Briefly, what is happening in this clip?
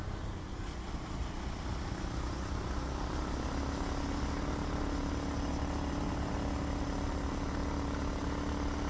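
Motorcycle engine running under way, with a steady low rumble.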